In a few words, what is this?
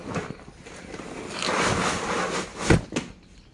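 bag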